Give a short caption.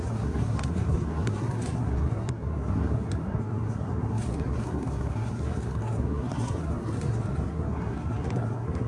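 Steady airliner cabin noise in flight: the continuous low rumble and rush of the engines and airflow. Faint crinkles of a plastic snack wrapper being handled come and go over it.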